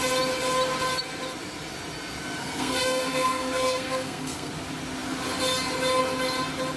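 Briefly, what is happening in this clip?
Woodmaster four-head CNC mortising machine at work: its spindles run steadily while the bits drill and oscillate mortises into curved wooden workpieces.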